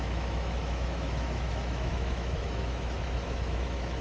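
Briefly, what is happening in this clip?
Steady wind rumble and rolling noise on a moving camera's microphone.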